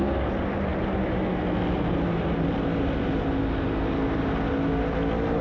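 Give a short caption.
Yamaha R1M's crossplane inline-four running through a decatted Black Widow aftermarket exhaust, its pitch climbing under throttle and falling back several times.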